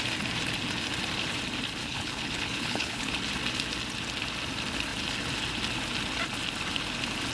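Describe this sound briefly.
Steady hiss of sauce-marinated meat frying in oil in a small frying pan, mixed with rain falling.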